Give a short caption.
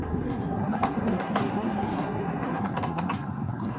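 Spin-on oil filter being turned by hand onto its threaded base, the metal can rasping and clicking under the fingers.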